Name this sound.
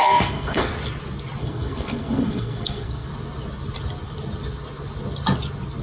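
robot arm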